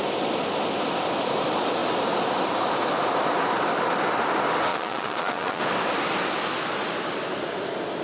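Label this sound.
ocean waves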